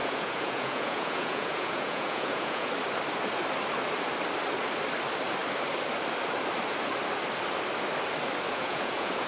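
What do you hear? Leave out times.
Waterfall pouring down onto rock: a steady, unbroken rush of falling water.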